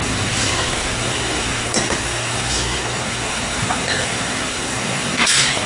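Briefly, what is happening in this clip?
A toddler's white feeding spoon tapping and scraping in a small bowl: scattered single clicks.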